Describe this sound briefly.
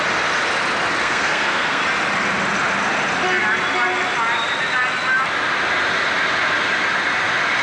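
Steady street traffic noise on a busy city street at night.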